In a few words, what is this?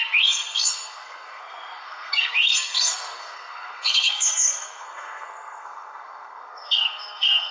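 bird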